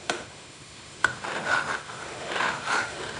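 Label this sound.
spoon stirring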